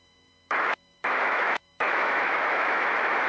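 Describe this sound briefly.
Marine VHF radio hissing with static in three bursts.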